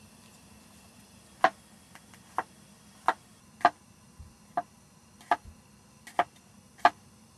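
Chef's knife slicing garlic cloves on a wooden cutting board: about nine sharp, separate taps of the blade against the wood, roughly one a second, starting about a second in.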